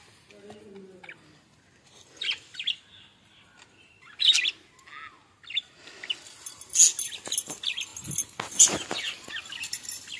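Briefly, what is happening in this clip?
Budgerigars chirping and chattering, in bursts of rapid high chirps with short pauses between.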